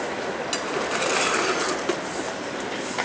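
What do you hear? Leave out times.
Double-deck passenger train rolling away along the track: a steady rail rumble with irregular sharper bursts of wheel-on-rail clatter and hiss.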